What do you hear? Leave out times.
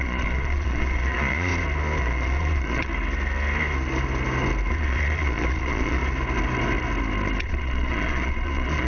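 2022 Husqvarna TE300i's fuel-injected single-cylinder two-stroke engine running and revving up and down repeatedly as the dirt bike is ridden, heard from a camera mounted on the bike, with heavy wind rumble and an occasional knock.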